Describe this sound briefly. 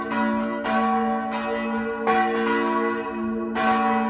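Two bronze church bells swinging together: a smaller bell tuned to B4 (cast 1867) and a larger bell tuned to F-sharp 4 (cast 1896), both by Nils Petter Linderberg of Sundsvall.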